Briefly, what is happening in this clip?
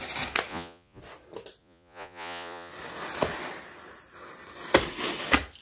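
Packing tape on a cardboard box being slit with a utility knife and torn off, with the cardboard rustling as the flaps are pulled open.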